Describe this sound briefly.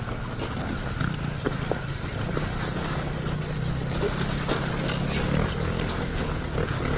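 2018 KTM 300 TPI fuel-injected two-stroke dirt bike engine running under way off-road.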